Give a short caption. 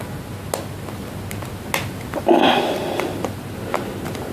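Lock pick working the pins of a brass Abus 85/50 padlock under tension.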